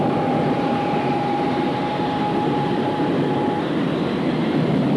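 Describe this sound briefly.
Jet airliner engines running in a steady, loud roar.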